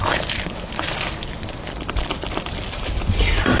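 Thick tomato gravy simmering in a skillet while a silicone spatula stirs it: faint, irregular soft crackles and scraping, with one sharper click about a second in. The gravy is thickening as it cooks down.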